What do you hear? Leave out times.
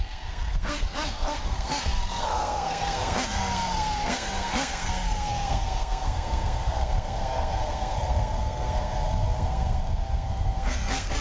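Kyosho DBX 2.0 buggy's .18 nitro engine, warmed up, revved in several quick bursts as the buggy is brought back.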